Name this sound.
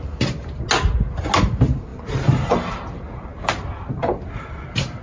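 footsteps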